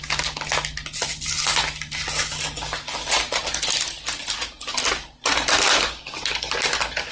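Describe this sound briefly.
Wrapping being crinkled and torn open around a mini skein of yarn.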